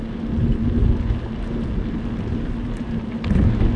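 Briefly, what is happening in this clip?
Wind buffeting the microphone of a camera moving along a paved bike path, with a constant low rumble and a steady low hum underneath.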